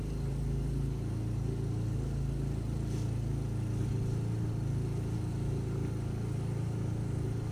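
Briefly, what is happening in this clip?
Motorboat engine running steadily at low speed.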